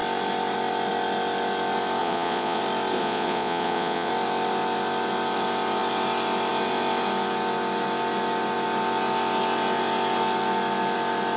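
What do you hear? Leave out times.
Electric motor of a stainless-steel machine running steadily with a high whine.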